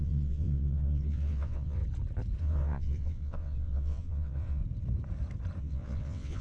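Wind rumbling steadily on the microphone, with a few faint ticks scattered through it.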